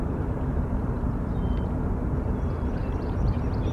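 Steady low rumble of the container ship JSP Rover's engines as it passes, with a constant hum underneath.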